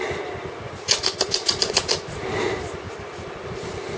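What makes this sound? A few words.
clicks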